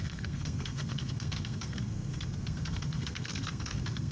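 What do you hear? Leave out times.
Computer keyboard typing in bursts of rapid key clicks, broken by short pauses, over a steady low hum.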